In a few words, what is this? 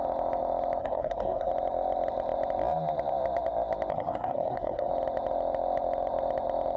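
motorized bicycle engine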